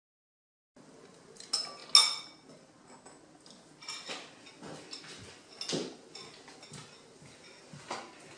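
A metal spoon clinking and knocking against a ceramic cereal bowl: a string of separate sharp clinks, the loudest about two seconds in, beginning after a second of silence.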